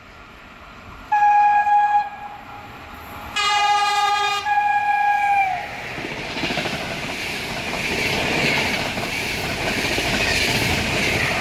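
Intercity passenger train sounding its horn twice, first a short blast and then a longer two-note blast that sags in pitch as it ends. The train then runs past on the nearby track with a building rush and clatter of wheels on rail.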